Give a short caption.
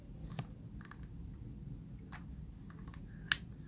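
Scattered small plastic clicks and taps from fingers handling a car cigarette-lighter USB adapter and working a USB cable's plug in its socket.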